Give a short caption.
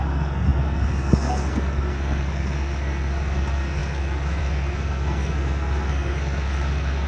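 Steady low rumble of Okinawa's Yui Rail monorail car running along its elevated track, heard from inside the car.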